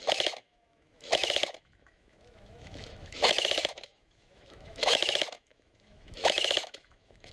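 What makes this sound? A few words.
airsoft gun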